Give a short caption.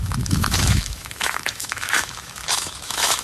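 Footsteps crunching on a gravel driveway, irregular crunches and scrapes.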